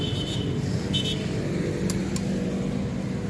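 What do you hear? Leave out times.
Steady street traffic noise, a low engine rumble from passing vehicles.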